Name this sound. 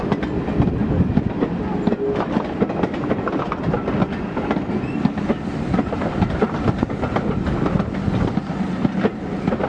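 steam train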